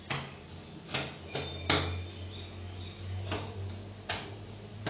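Fingertips rubbing and scratching through long, thick hair on the scalp, heard as a series of about seven short, sharp scratches, the loudest about two seconds in, over a faint steady hum.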